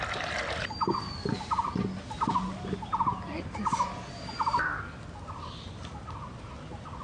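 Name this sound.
pouring water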